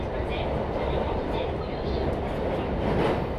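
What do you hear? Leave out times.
Running noise of a JR 223 series electric train at speed, heard from inside the car: a steady rumble with clicks from the rails as it crosses a steel truss bridge.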